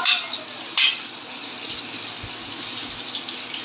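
Slices of bottle gourd tipped into a pot of boiling water, splashing in, with a sharp clink about a second in; then a steady hiss of the boiling water.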